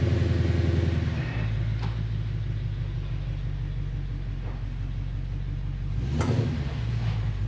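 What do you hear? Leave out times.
Lexus IS F's 5.0-litre 2UR-GSE V8 starting up just after its oil change.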